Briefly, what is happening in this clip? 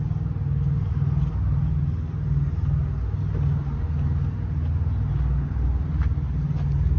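Steady low rumble of an idling semi-truck diesel engine.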